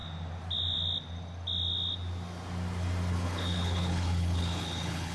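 Wheelock-built fire alarm horn sounding the temporal code-3 evacuation pattern: three short high beeps, a pause, then three more beeps, fainter. A steady low hum runs underneath.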